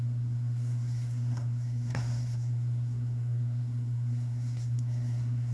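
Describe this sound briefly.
Embroidery floss being drawn through fabric stretched in a hoop: a few faint swishes of thread, over a steady low hum.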